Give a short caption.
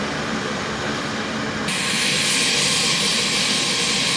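Lockheed C-130J Hercules turboprop engines running, in edited shots. First comes a loud, low, steady propeller drone as the aircraft rolls down the runway.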